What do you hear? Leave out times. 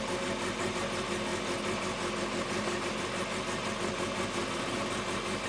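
Lotus Elise Sport 160's Rover K-series four-cylinder engine pulling hard under load, heard inside the cabin, with a steady hiss of road spray. Shifts are made early.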